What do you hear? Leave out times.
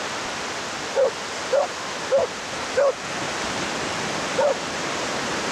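Steady wash of low surf on a shallow sandy beach.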